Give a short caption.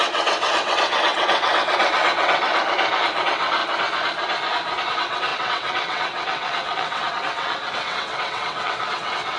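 O scale model steam locomotive and freight cars running past on the track: a steady whir and clatter of the motor and wheels with fine rapid clicking.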